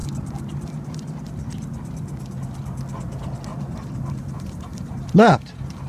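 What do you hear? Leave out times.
A dog sulky rolls along asphalt behind a trotting Great Dane, with a steady low rolling hum and a quick run of light ticks from the dog's feet on the pavement.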